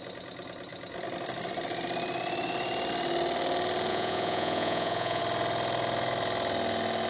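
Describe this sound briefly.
Jensen 25 model steam engine belt-driving a small DC generator, running fast with a steady whine.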